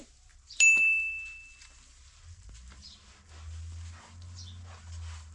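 A steel mixing basin gives a single metallic ring about half a second in as it is knocked while dough is worked in it, the tone dying away over about a second. After that, soft sounds of hands kneading the dough in the basin over a low rumble that swells and fades.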